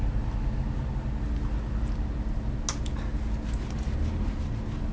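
Hands working soap lather into a small dog's wet fur during a bath, with a few short sharp clicks and small splashes, the loudest about three seconds in. Under it runs a steady low rumble and hum.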